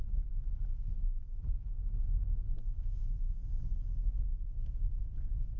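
Steady low rumble of road and engine noise inside the cabin of a Hyundai Alcazar SUV on the move.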